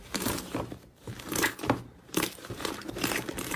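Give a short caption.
Slime mixed with small foam beads being squeezed and pressed by hand: quick, irregular crackles and pops.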